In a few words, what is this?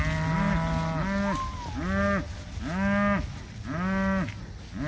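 cattle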